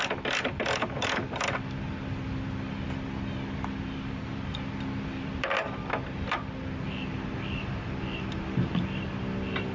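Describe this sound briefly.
Hand ratchet wrench clicking as it tightens the nuts on a Toyota Prius front strut's upper mount.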